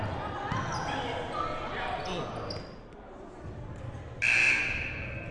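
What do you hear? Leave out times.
Basketball bouncing on a hardwood gym floor as it is dribbled up the court, under continual indistinct calling from players and spectators. The large hall makes the sound echo.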